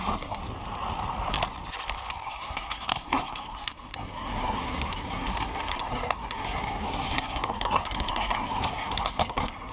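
Kona Process 134 full-suspension mountain bike riding down a rocky dirt trail: tyres running over dirt and stones in a continuous rough rumble, with frequent sharp clicks and rattles from the bike jolting over the rocks, and one harder knock a little before the halfway point.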